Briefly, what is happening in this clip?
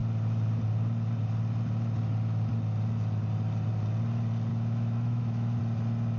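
Rolls-Royce Meteor Mk IVB 27-litre V12 tank engine running steadily at a constant speed, with a deep even note.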